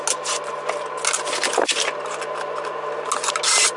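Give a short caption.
Makita 18V cordless drill running in short bursts with a whine as it bores pilot holes through cabinet drawer fronts for pulls: two bursts early on.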